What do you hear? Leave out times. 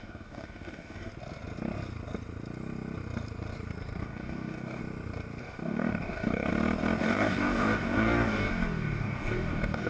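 Dirt bike engine heard from on board while riding a rough trail, revving up and dropping back several times as the throttle opens and closes, over steady wind and ground noise.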